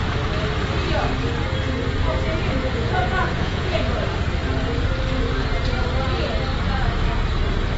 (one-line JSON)
{"title": "新興路42號, Hengchun Township - In front of the restaurant", "date": "2018-04-02 16:15:00", "description": "In front of the restaurant, traffic sound, At the intersection", "latitude": "22.00", "longitude": "120.75", "altitude": "26", "timezone": "Asia/Taipei"}